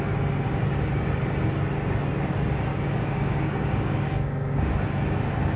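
Vapour blasting gun spraying a water-and-abrasive slurry under compressed air onto a Volkswagen 020 gearbox casing: a steady hiss over a constant low hum. The hiss briefly drops away about four seconds in.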